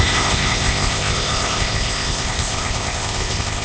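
Eicher 333 tractor's diesel engine running steadily with a low, even pulse, working hard under heavy load as it drags a loaded trolley through mud.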